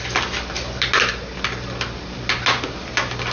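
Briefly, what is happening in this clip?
Plastic laptop screen bezel being pried off by hand: a string of sharp, irregular clicks and snaps as its retaining clips pop loose from the display lid.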